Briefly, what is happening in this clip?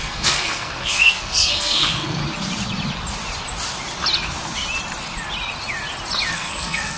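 Several songbirds chirping and singing: many short calls and trills throughout, with occasional rustling and steps on dry leaf litter.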